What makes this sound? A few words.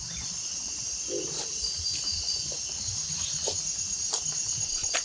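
insects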